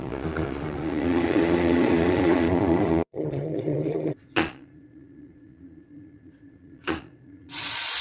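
Low, steady city street rumble, cut off abruptly. Then quiet kitchen sounds with two sharp clicks, and near the end a loud sizzle of sliced mushrooms frying in a non-stick pan.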